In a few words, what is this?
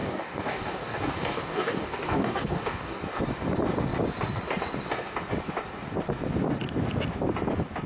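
train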